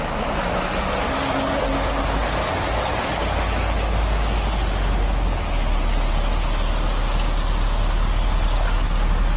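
Double-articulated bus driving past on a wet road: a steady hiss of tyres on wet asphalt over a low rumble.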